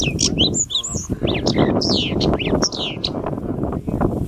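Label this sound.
songbird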